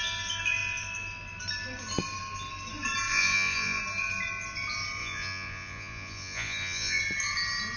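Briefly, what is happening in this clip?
Sound sculpture ringing like chimes: many high, sustained metallic tones at different pitches struck one after another and overlapping as they fade, over a steady low hum.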